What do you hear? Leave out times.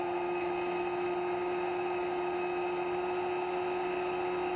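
X-UAV Talon RC plane's electric motor and pusher propeller, a steady loud whine in flight.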